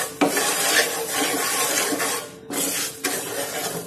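Wooden spatula stirring and scraping through bubbling sugar syrup in a nonstick frying pan, in repeated strokes with brief breaks. The syrup is being cooked toward one-string consistency.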